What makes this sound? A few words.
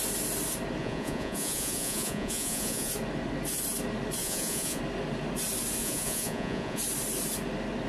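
airbrush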